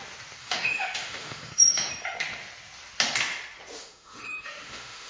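Hand-operated drywall mud pump on a compound bucket being stroked about once every second and a bit, filling an automatic taper with joint compound. Each stroke starts with a sudden clack and trails off with short squeaks.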